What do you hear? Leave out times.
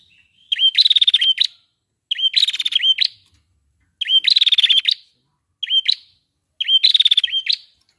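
Female prenjak, a small songbird, calling loudly.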